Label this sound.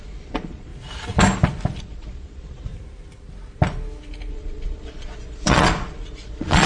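chainsaw parts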